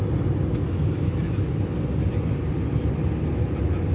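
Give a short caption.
Jet airliner cabin noise in flight: the steady low rumble of the engines and rushing airflow, heard from a window seat over the wing, with no change in level.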